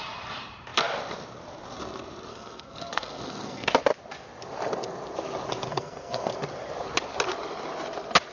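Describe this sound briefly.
Skateboard wheels rolling over concrete and pavement, broken by sharp clacks of the board popping, landing and hitting ledges and rails over several tricks.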